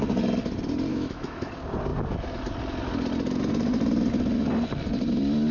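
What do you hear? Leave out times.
Yamaha YZ250X single-cylinder two-stroke dirt bike engine being ridden, revving up and easing off again and again, its pitch rising and falling several times.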